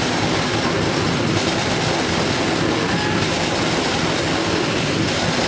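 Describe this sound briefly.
Open-top freight wagons rolling past close by at speed: a steady, loud rumble of wheels on rail with clickety-clack over the rail joints and a few brief, faint wheel squeals.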